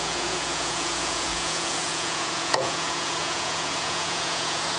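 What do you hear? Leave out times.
Steady rushing noise of an open overclocking test bench's cooling fans running under a benchmark load.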